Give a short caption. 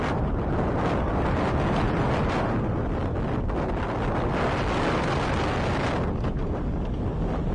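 Wind rushing over the microphone of a rider-mounted camera together with the steady rumble of a Vekoma Suspended Looping Coaster train running along its steel track at speed. The upper hiss surges and eases several times as the train twists through the course.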